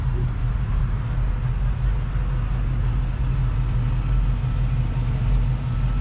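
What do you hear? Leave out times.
A motor vehicle running steadily with a deep, even rumble and no revving, with faint voices in the background.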